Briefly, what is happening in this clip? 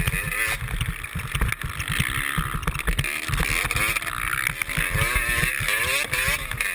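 Motocross bike's engine revving up and down as it tows a skier on a rope over snow, its pitch rising and falling repeatedly, over a heavy low rumble.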